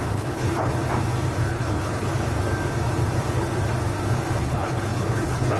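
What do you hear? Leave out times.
Heat-pump tumble dryer running, its drum turning with a steady low rumble and occasional light knocks of laundry dropping inside.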